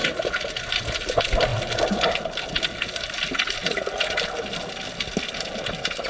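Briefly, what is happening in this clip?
Underwater sound picked up by a GoPro in its housing: muffled water movement with many small crackling clicks.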